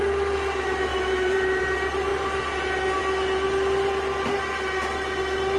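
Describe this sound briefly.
Electric winch whining steadily as it pulls a lawn tractor up loading ramps into a van.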